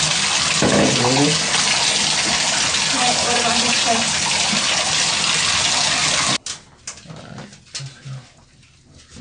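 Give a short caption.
Water running into a bathtub from the tap while a wet dog is washed in it.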